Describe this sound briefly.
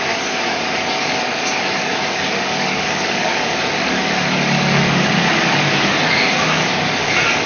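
Aquarium pump and filter running steadily, with water pouring and bubbling in the tank.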